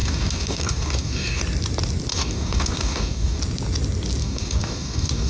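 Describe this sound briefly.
A spoon clinking and scraping irregularly in a small cup as a hot mocha is stirred, over a steady low rumble of wind on the microphone.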